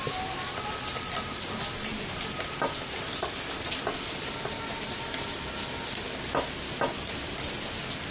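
Light, scattered metallic clicks and ticks as bolts are turned by hand in the aluminium crankcase of a small four-stroke generator engine, over a faint steady hiss. A few sharper clicks come about two and a half seconds in and twice close together about six and a half seconds in.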